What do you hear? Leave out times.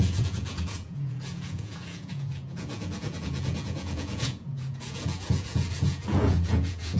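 Hand sanding on a black-painted frame. It starts as steady scraping.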